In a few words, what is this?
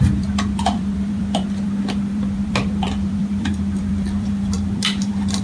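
water pouring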